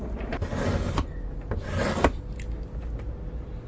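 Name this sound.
spatula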